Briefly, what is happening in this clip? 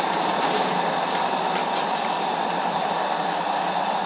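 Steady hiss of lit Coleman pressure lanterns burning, with a few light metal clinks as the lanterns are hung on a lantern stand.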